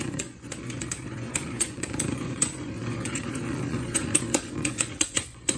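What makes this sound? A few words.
spinning top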